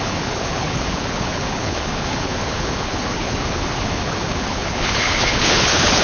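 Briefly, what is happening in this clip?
Loud, steady hiss of static-like noise that cuts in suddenly and cuts off just as suddenly.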